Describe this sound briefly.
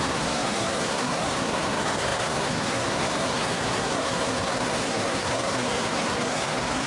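Shallow, clear stream rushing over boulders and stones in small rapids: a steady, even sound of running water.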